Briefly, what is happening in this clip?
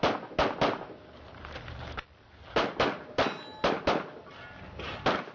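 Pistol shots fired in quick strings of two to five with short pauses while the shooter moves through a timed stage.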